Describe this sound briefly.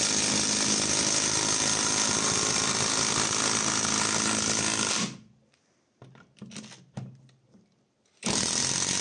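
Catpower 4226 cordless impact driver hammering a long screw into a pine block.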